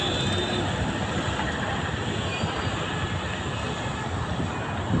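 Steady rumble of road traffic with tyres hissing on the rain-wet road as auto-rickshaws, motorcycles and cars pass close by.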